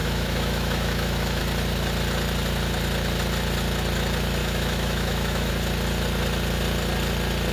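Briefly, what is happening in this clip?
DeWalt gas pressure washer's Honda engine running steadily, driving a hydro jetter that is clearing a kitchen drain of buildup.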